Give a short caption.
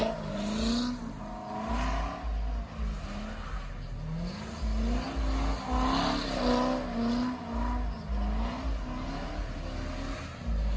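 V8 engine of a C7 Chevrolet Corvette held at high revs while the car does donuts on wet pavement, the revs repeatedly dropping and climbing again.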